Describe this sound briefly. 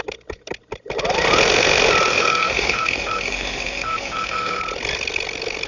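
Baby Lock Intuition embroidery machine stitching out a design, sped up threefold, so the needle strikes come as rapid clattering.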